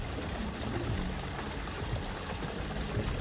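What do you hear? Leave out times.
Shallow bush creek running steadily over rocks and branches into a pool, a continuous trickling wash of water.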